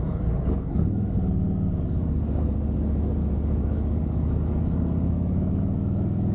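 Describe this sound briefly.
Harley-Davidson Road Glide Limited's V-twin engine.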